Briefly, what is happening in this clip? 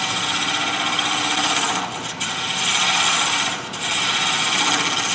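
Wood lathe spinning a small wooden spindle while a narrow hand-held turning tool cuts a tenon into it.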